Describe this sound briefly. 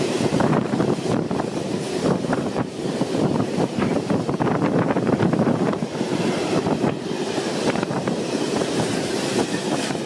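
Freight train of loaded log wagons, hauled by DB Class 145 electric locomotives, passing at speed.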